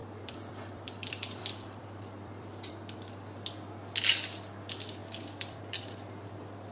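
Sesame seeds pinched from a small jar and sprinkled onto bun dough on a parchment-lined tray, heard as faint scattered ticks and rustles. About four seconds in comes one louder, brief rustle, all over a low steady hum.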